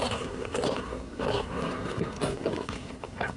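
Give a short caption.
A person biting and chewing crunchy food.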